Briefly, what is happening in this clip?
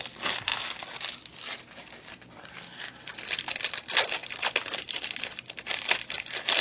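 Foil wrappers of football trading-card packs crinkling and tearing as packs are ripped open, in irregular bursts of crackle with short pauses between them.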